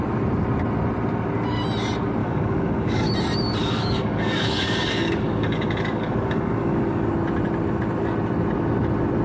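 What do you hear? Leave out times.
JCB 3DX backhoe loader's diesel engine running steadily under hydraulic load as the backhoe bucket swings and dumps soil into a steel tractor trolley.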